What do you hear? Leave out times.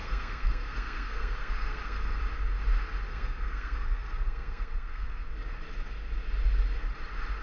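Wind rumbling hard on the microphone while moving fast downhill.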